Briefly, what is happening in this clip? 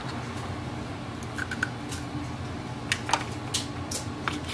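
Scattered light clicks and rustles of small plastic parts being handled as a nozzle cap is screwed back onto a bottle of printer refill ink, over a steady low hum.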